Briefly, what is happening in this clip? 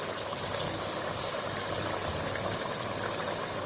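Chicken karahi gravy of chicken, tomato and green chillies cooking hard in the karahi: a steady bubbling hiss with faint crackles.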